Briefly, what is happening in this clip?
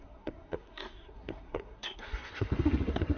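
A few light clicks and knocks.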